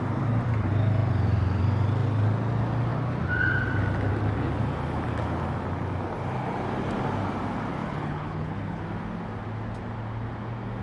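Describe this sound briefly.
Road traffic: cars passing along the street, a steady rush of engines and tyres.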